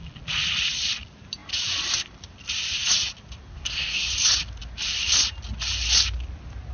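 Aerosol carburetor cleaner sprayed through its extension straw into the passages of a small two-stroke brush cutter's Walbro carburetor, in about six short hissing bursts.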